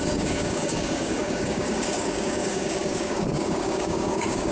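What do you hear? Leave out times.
Electric multiple-unit (EMU) local train running at a station.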